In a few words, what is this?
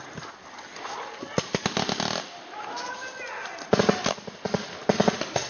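paintball gun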